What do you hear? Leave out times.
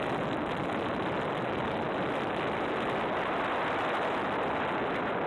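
Steady, loud rushing noise of a boat under way, the ship's engine and the wind on the microphone blending into one even rush.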